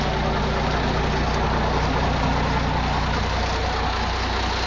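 Heavy truck diesel engine idling, a steady low hum.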